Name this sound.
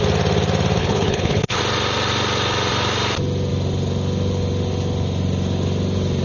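lawn tractor engine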